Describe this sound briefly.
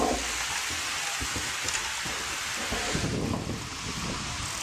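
Wind rushing over the microphone of a camera moving fast alongside children's bicycles on a concrete path, with the rolling noise of the tyres.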